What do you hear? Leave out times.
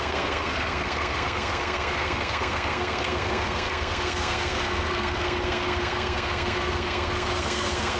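Diesel engine of a 6x6 trial truck running steadily at low revs as the truck creeps down a steep dirt slope, with several short hisses of air over it.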